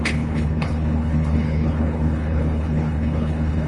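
Crisp gupchup (pani puri) shell cracking as a fingertip pokes it open: a few sharp crackles in the first second and a half. A steady low electrical hum runs underneath.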